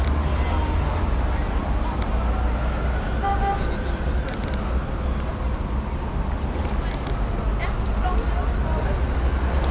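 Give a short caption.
Emergency vehicle siren wailing.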